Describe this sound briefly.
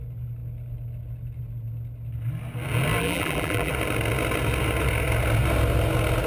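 Corvette LS1 V8 idling with a low steady rumble.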